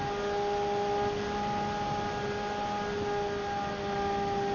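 Bixler 3 RC plane's electric motor and pusher propeller running at steady throttle in flight, a steady whine, with wind rushing over the onboard camera.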